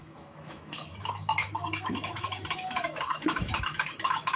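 A metal spoon stirring a drink in a steel tumbler, clinking and scraping against the sides in a quick, irregular run of clicks that starts about a second in.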